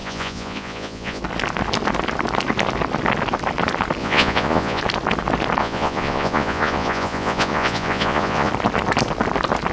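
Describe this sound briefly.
Soybean paste soup boiling in a pot: a steady crackle of many small bubbles popping.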